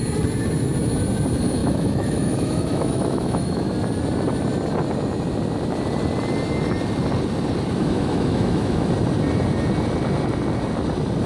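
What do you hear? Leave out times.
Metroboard electric skateboard riding fast on asphalt: a loud, steady rumble of wheels on the rough road and rushing wind, with the electric motor's whine gliding up and down in pitch as the speed changes.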